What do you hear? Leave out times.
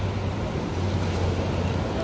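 Steady rush of ocean surf mixed with wind buffeting the microphone, a low rumble throughout, with faint crowd voices behind.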